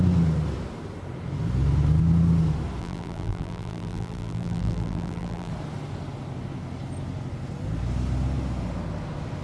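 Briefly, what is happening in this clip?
Jeep Grand Cherokee WJ engine revving up and down over and over while crawling slowly off-road over steep ruts.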